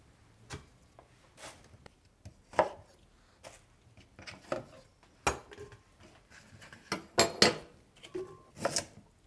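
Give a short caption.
Scattered light knocks and taps of kitchen handling on a wooden cutting board and countertop.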